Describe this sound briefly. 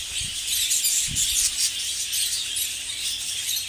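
A roomful of budgerigars chattering and chirping continuously, a dense high twittering.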